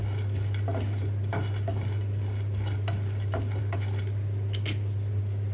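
Wooden spatula stirring peanuts and roasted chickpeas in a nonstick frying pan, the nuts rattling and clicking against the pan now and then over a little oil sizzling as they roast. A steady low hum runs underneath.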